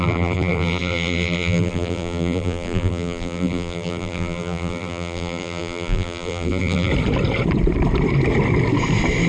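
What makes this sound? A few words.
scuba regulator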